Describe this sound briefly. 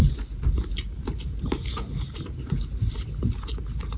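A person biting and chewing a smoked turkey meat snack stick close to the microphone.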